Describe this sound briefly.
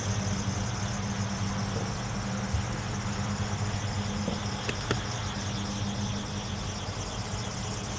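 Small homemade pentabellow compressed-air engine running on a model boat: a high hiss of escaping air that weakens as it runs, over a steady low hum.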